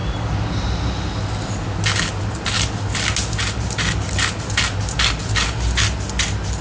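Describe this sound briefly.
Two short faint hisses from an oil mister spraying a little oil onto chopped potatoes.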